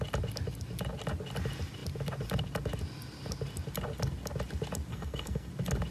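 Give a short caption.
A hamster drinking from the metal sipper spout of a cage water bottle: a loud, rapid run of small clicking and tapping licks on the spout.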